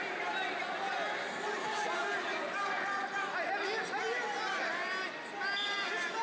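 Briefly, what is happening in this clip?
Spectators and coaches talking over one another in a gym.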